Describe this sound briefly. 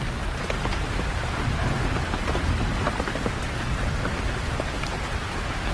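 Heavy rain drumming steadily on a canvas tent, with many separate drop hits.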